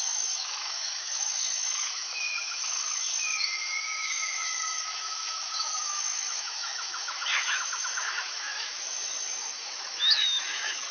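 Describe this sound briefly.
Small birds chirping and whistling in short calls and quick rising and falling notes over a steady hiss of outdoor background.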